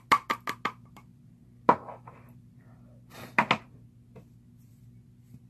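A powder puff tapping against the plastic tub of Coty Airspun loose powder in a quick run of sharp taps, about five a second, that stops about a second in. A single louder tap follows near two seconds in, then a short cluster of knocks around three and a half seconds.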